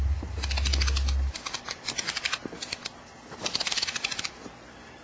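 Irregular bursts of quick, light clicks, several in a row, over a low hum that stops about one and a half seconds in.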